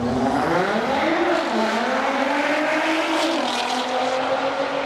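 Two Nissan GT-Rs launching hard off the drag strip start line. The engine note climbs in pitch and drops back at each upshift, twice, then holds steady as the cars run down the track.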